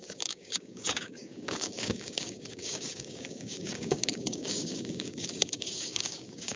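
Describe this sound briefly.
A black nylon carry bag and a plastic tarp rustling and crinkling as gloved hands handle and fold them.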